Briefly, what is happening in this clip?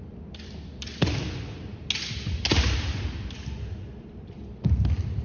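Kendo bout: about five sharp impacts of bamboo shinai strikes and stamping footwork on a hard floor, each trailed by a loud noisy burst, in a fast exchange of attacks.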